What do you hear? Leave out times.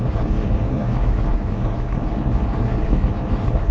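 Dhoni's engine running steadily at cruising speed, an even droning hum over a dense low rumble.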